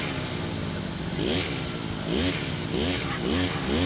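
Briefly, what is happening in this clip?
Lure-coursing machine's motor revving up and down again and again as it reels the lure line across the field, with a hiss at each rise.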